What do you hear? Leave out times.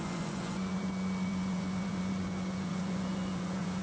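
Tow boat's engine running steadily at slalom towing speed.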